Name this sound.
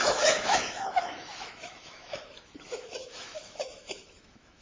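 laughter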